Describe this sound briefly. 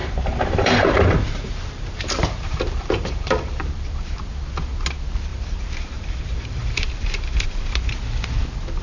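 Screwdriver and hands working the terminal screws and wires of a GFCI outlet pulled out of its wall box: scattered small clicks, taps and scrapes of metal on plastic.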